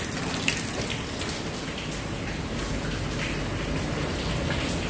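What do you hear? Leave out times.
Water dripping from above onto a puddled concrete floor, many scattered drops splashing over a steady patter.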